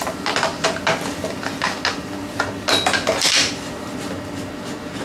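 Plastic clicks, knocks and scrapes as the clear filter housing of an Unger HiFlo reverse-osmosis unit is unscrewed with a plastic filter key and then turned by hand. The loudest rattle comes about three and a half seconds in, after which the handling goes quiet.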